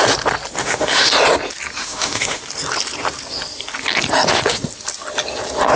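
Close-up eating sounds of a person biting and chewing braised oxtail meat off the bone, in several short bursts with quieter gaps between, picked up close on a clip-on microphone.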